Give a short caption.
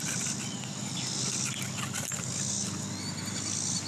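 A steady, high-pitched chorus of insects, with a few sharp clicks from handling the fish and pliers.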